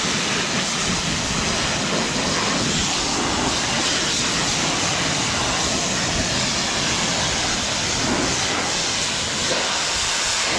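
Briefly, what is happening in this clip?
Stihl RB 400 gas pressure washer running while its wand sprays water up onto a house's soffit: a steady hiss of spray over the engine.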